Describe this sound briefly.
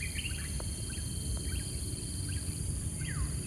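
Forest birds chirping and calling in many short notes, one falling in pitch, over a steady high-pitched insect drone and a low rumble.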